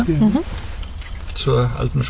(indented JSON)
{
  "title": "Weetfeld, Hamm, Germany - Closing the round...",
  "date": "2014-11-28 17:56:00",
  "description": "Weetfelder Strasse near the border of the former development plans… currently, it's the archaeologists who are digging here...\nAn der Weetfelder Strasse, nahe der Grenze des ehemaligen Suchraumes…\n“Citizen Association Against the Destruction of the Weetfeld Environment”\n(Bürgergemeinschaft gegen die Zerstörung der Weetfelder Landschaft)",
  "latitude": "51.63",
  "longitude": "7.79",
  "altitude": "72",
  "timezone": "Europe/Berlin"
}